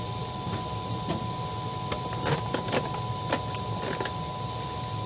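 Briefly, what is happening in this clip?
Scattered knocks and clatter of a man moving about in a small boat and handling the catch and gear in its bottom.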